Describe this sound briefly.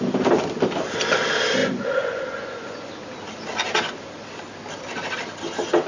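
Palette knife scraping and working oil paint on a palette.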